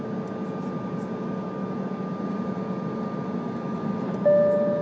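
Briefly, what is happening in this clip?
Steady cabin noise of a CRJ-200 regional jet on approach: a rush of air with the steady whine of its two rear-mounted GE CF34 turbofans.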